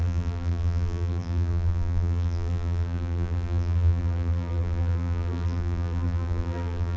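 Bees buzzing, a steady hum whose pitch wavers as they move about, over a low rumble. Short high falling chirps come every second or so.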